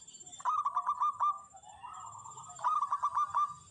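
Zebra dove (perkutut) cooing: two runs of its quick staccato coos, each about a second long, with softer cooing in between.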